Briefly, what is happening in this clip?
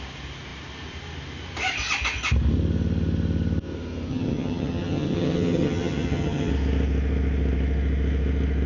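Harley-Davidson Street 500's V-twin with an aftermarket Vance & Hines exhaust being started.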